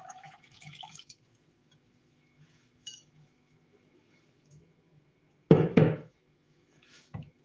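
Water trickling and dripping into a plastic blender beaker of chopped apple and pear for about two seconds as the pour ends. About five and a half seconds in come two loud knocks, and a smaller click near the end.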